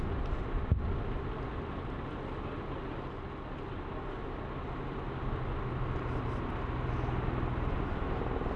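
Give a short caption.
AS532 Cougar twin-turbine military helicopter approaching in flight: a steady rotor and engine noise with a low hum underneath.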